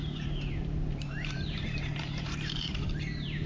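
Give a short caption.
Birds calling with many quick sweeping chirps, over a steady low hum and background noise, with a few sharp clicks.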